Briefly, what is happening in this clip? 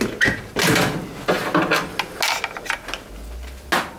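Hands handling a plug-in EcoTracker radon monitor and its power cord while setting it up: a string of clicks and knocks with a few louder clatters.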